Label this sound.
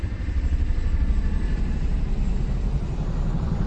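engine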